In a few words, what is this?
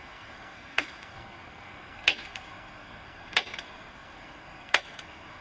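wood striking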